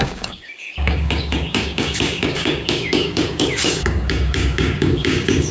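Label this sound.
hammer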